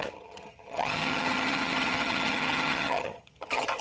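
Electric sewing machine stitching a seam through layered quilt fabric in one steady run of about two seconds. It starts about a second in and stops shortly after three seconds.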